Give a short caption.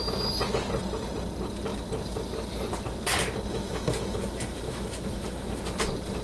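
Pileated woodpecker pecking and digging into rotting wood on the ground: scattered soft taps.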